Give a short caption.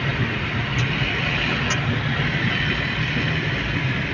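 Steady engine and road noise heard from inside a moving car's cabin.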